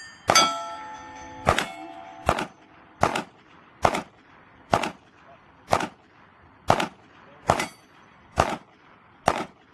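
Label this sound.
pistol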